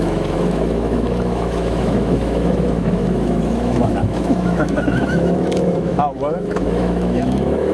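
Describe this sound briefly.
Off-road 4x4's engine running under load as it drives through deep muddy water, with water washing over the windscreen.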